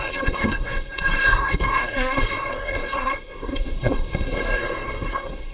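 Mountain bike coasting fast over rough singletrack, its rear freehub giving a steady high-pitched buzz while the tyres and frame knock and rattle over the trail. The buzz drops out for about a second midway, then returns.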